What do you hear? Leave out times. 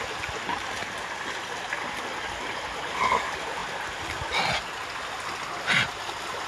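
A dog splashing in shallow water and scrambling out onto the bank, over a steady rush of water, with a scattering of sharp knocks and snaps.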